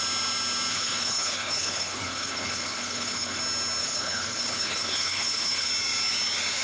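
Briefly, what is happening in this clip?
Electric heat gun running, its fan blowing steadily with a whine, as it shrinks heat-shrink tubing over soldered wire joints.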